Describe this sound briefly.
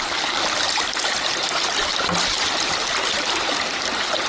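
Shallow stream running steadily over rocks.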